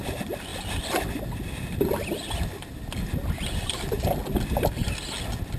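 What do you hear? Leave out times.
Water slapping and sloshing against the hull of a small boat at sea, with wind buffeting the microphone.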